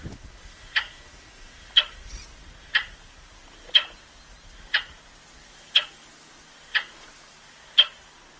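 Regatta start timer sounding a short pip once a second, counting down the last seconds to the start signal.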